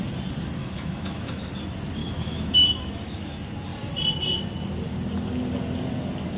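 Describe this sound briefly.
Steady low rumble of roadside traffic.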